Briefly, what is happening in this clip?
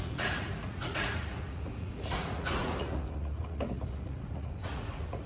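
Screwdriver clicking and scraping on the metal screws of a wrapping machine's small air cylinder as they are loosened.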